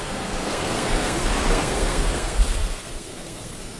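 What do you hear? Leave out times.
Ocean waves rushing and surging, a steady wash of water over a low rumble.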